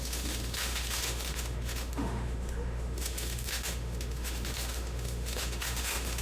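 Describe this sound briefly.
Foil trading-card packs crinkling and tearing as they are handled and opened, in a few short crackling bursts.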